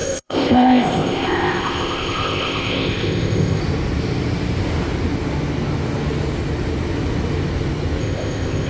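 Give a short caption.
ITX-Saemaeul electric multiple-unit train pulling out of the station and running past along the platform.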